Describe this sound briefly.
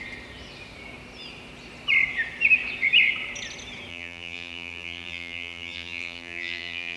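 Birdsong ambience: many birds chirping, with short, high, falling chirps throughout.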